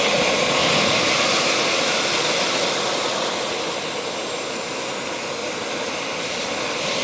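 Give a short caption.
Model jet turbine engines of a Skymaster F-4 Phantom RC jet running at high power.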